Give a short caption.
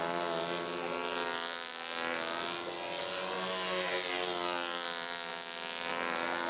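Several small radio-controlled model-aircraft engines buzzing overhead together, their pitch rising and falling again and again as the planes swoop past.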